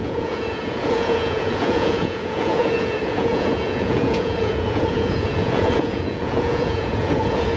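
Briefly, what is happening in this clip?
Loaded coal hopper cars of a freight train rolling past at speed: a steady rumble and clatter of steel wheels on the rails, with a steady whine over it.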